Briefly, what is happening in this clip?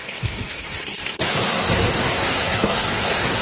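Heavy tropical-storm rain falling in a steady hiss.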